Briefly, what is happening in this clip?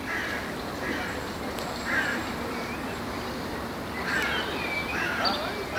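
Crows cawing.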